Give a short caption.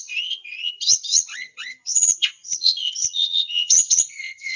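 A male tledekan gunung (hill blue flycatcher) singing loudly and without letup: rapid, varied high whistled notes that sweep up and down, mixed with sharp ticks, broken only by a few brief pauses.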